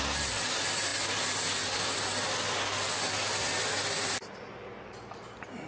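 High-pressure water spray hissing steadily as it washes the coil of a wall-mounted LG split air conditioner's indoor unit. The spray stops abruptly about four seconds in.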